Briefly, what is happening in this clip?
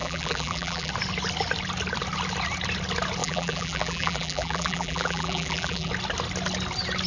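Shallow water in a drainage ditch trickling over a small drop and splashing among rocks, a steady babble with many small splashes.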